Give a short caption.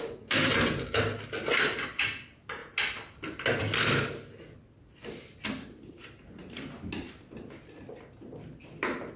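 Aluminium window-frame sections being handled and fitted together on a wooden workbench: irregular knocks, clicks and scraping of metal on metal and wood, with a handful of louder knocks spread through.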